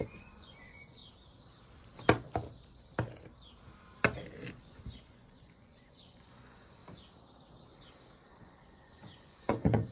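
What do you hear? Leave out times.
A steel kitchen knife cutting through a soft rice-and-apple pudding in an earthenware bowl, the blade knocking and scraping against the clay in a series of sharp, irregular clicks.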